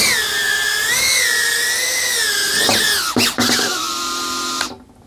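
GEPRC TinyGO tiny-whoop quad's four 1102 10,000 kV brushless motors whining as it flies, pitch wavering up and down with the throttle. A few sharp knocks come about three and a half seconds in, then a steadier, lower whine holds for about a second before the motors stop abruptly.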